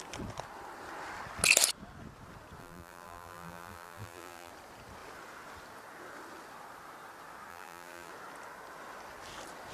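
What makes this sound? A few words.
tree climbing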